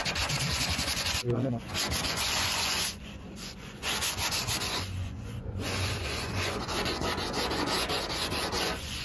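Hand-sanding with wet-and-dry paper on a block over the filled fibreglass repair on an epoxy windsurf board's nose: scratchy rasping strokes. It comes in a few separate bursts at first, then faster back-and-forth strokes run on through the second half.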